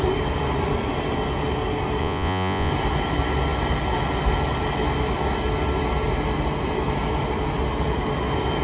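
Steady low rumble with faint, even high-pitched whines inside a tower crane's operator cab; no single event stands out.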